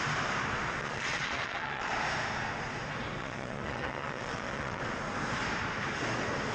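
Ice hockey skates scraping and carving on rink ice, over a steady hiss of rink noise, with a sudden sharp scrape about one and a half seconds in.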